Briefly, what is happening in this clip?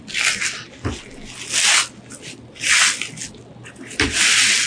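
Plastic bubble wrap rustling and crinkling in repeated bursts as it is pulled off a pair of recurve bow limbs.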